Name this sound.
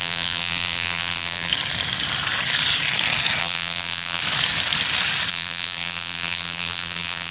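frying fish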